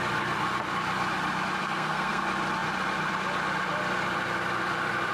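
The 27 hp Kohler engine of a Peterson swing-blade portable sawmill running steadily, not cutting.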